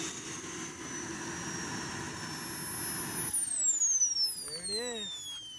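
Model jet turbine of a kerosene-fuelled RC jet running at idle, a high whine over a steady rush, then shut down about three seconds in. The rush cuts off and the whine falls steadily in pitch as the turbine spools down.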